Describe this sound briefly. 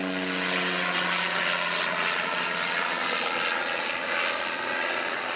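Single-engine propeller plane passing low overhead.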